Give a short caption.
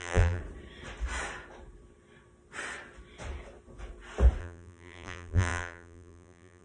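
A woman breathing hard and gasping during burpees, with several dull thuds as her bare feet and hands land on a rug-covered floor.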